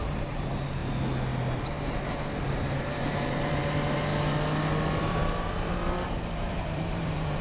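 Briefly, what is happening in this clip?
Triumph Street Triple RS's 765 cc inline-three engine running under way, its note climbing and dropping back several times as the rider works through the gears, with wind rushing over a helmet microphone.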